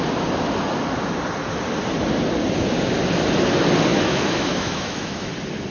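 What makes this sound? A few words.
ocean waves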